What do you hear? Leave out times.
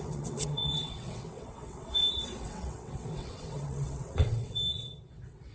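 ThyssenKrupp elevator car travelling between floors.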